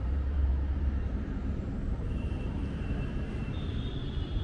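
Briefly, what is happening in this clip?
Street traffic: vehicle engines running.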